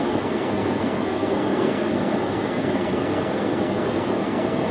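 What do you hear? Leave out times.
A pothole patching machine running steadily, heard from inside the operator's cab.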